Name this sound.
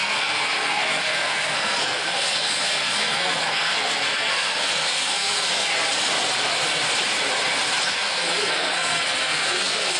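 grinder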